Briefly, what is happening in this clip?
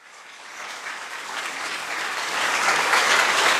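Audience applauding.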